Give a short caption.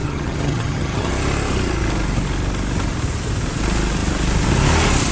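Adventure motorcycles in a shallow creek crossing, the single-cylinder engine of a Yamaha Ténéré 660 pulling through the water.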